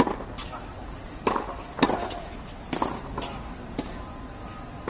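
Tennis balls struck by rackets and bouncing on the court in a practice rally: sharp pops about every half second to a second, the loudest about two seconds in.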